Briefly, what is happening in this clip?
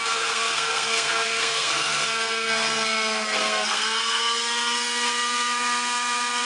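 Deko oscillating multi-tool running and cutting into a wood slab: a loud, steady buzzing whine.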